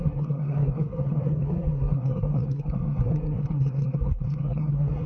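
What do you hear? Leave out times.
Steady road and wind noise from a moving vehicle, with a constant low hum and scattered small knocks and rattles.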